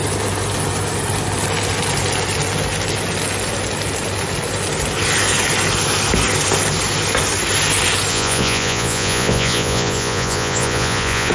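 Chopped tomatoes and green peppers sizzling in oil in a nonstick frying pan, a steady hiss that grows louder about halfway through, with a few small pops.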